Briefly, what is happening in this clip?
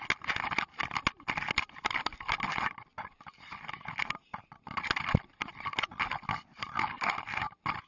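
Constant rubbing, knocking and buffeting from a GoPro Hero2 camera in its waterproof housing, strapped to a running Doberman, with many small knocks.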